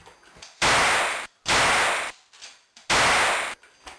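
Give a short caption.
Three loud rifle gunshots.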